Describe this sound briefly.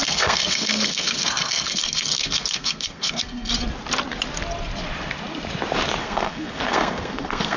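Rustling and crackling of dry leaves and handled kit.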